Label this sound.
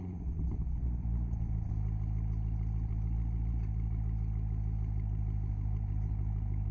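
car engine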